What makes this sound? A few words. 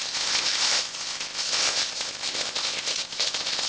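tissue paper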